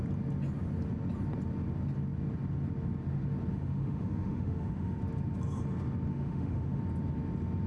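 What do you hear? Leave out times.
Cabin noise inside an Airbus A350-900 on the ground: its Rolls-Royce Trent XWB engines run with a steady rumble and a whine.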